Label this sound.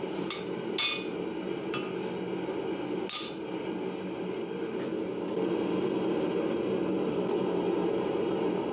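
hammer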